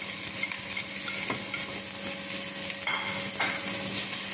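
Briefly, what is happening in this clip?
Food sizzling as it fries in a pot, with the scrape of a wooden spoon stirring it and a steady hum underneath.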